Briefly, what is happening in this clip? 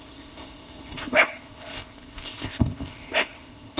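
A dog barking: a few short barks.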